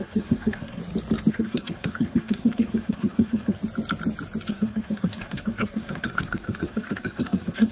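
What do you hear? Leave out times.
Vinegar pouring in a thin stream from a bottle's flip-top pour cap into a glass jar of garlic, ginger and peppercorns.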